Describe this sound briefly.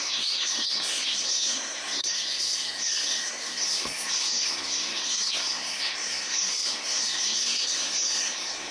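Small birds chirping constantly in a dense, overlapping chorus of short high chirps, over a faint steady high whine.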